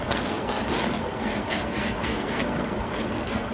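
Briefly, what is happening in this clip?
Fingertips rubbing and scratching across the knitted uppers of a pair of sneakers.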